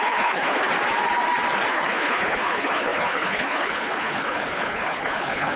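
Audience applauding, the applause slowly dying down.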